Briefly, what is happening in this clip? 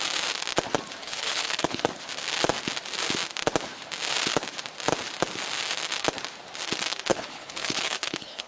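Consumer fireworks cake firing shot after shot. Many sharp pops and bangs follow closely on one another, with a hiss between them.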